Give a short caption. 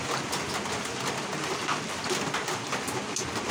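Close-up eating sounds of a person eating fish by hand: quiet chewing and mouth noises, with a few sharp lip smacks or clicks.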